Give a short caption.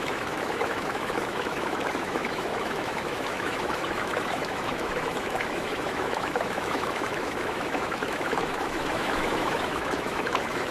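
Shallow river flowing, a steady rushing of water, with light knife taps on a wooden cutting board as radishes and a red onion are sliced.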